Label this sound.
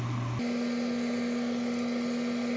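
frying pan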